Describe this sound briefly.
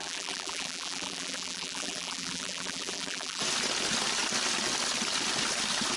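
Waterfall and shallow cascades pouring over rocks: a steady, even hiss of falling water.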